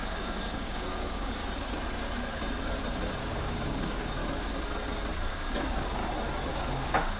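Hyundai crane truck's diesel engine running steadily while the truck-mounted crane lifts a mini crawler excavator, with a couple of knocks near the end, the second one sharp and the loudest.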